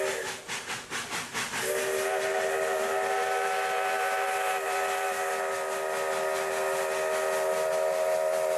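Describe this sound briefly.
Southern Railway 2-8-0 steam locomotive sounding its chime whistle, a chord of several notes. The blasts go long, long, long, short, long, the last four being the long-long-short-long grade-crossing signal. Between the blasts and after the last one, its exhaust chuffs in a steady beat.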